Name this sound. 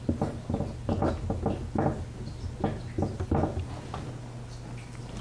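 paint scraper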